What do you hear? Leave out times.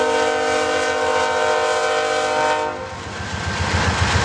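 Diesel locomotive's multi-chime air horn blowing the grade-crossing signal: two long blasts, a short one.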